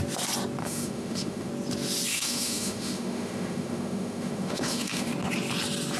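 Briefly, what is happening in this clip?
A sheet of origami paper rustling and crinkling in irregular bursts as it is folded and its creases are pressed flat.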